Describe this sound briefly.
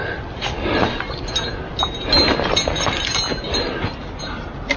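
Metal trad-climbing gear clinking irregularly, with carabiners and protection on a harness rack jingling against each other as the climber moves, in many short, sharp, ringing clinks.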